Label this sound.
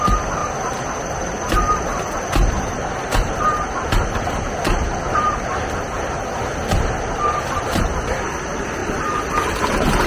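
cutting plants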